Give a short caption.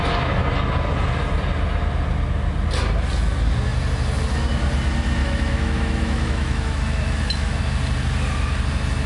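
Diesel engines of heavy lifting plant running steadily with a constant hum.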